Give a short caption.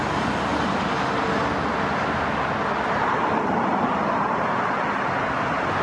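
Steady road traffic, cars and other vehicles passing.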